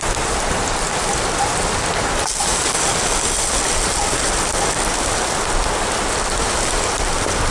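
Cooking over a wood campfire: a steady sizzling hiss with scattered crackles, and one sharp pop about two seconds in.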